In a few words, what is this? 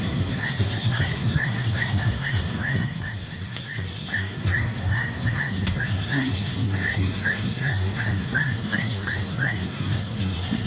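animal chirps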